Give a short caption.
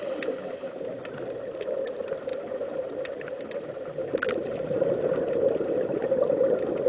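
Underwater sound on a scuba dive: a steady low rumble.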